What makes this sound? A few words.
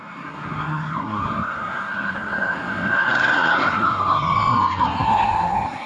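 siren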